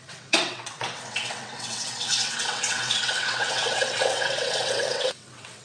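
Refrigerator door water dispenser running water into a glass mason jar, starting about half a second in and cutting off suddenly near the end.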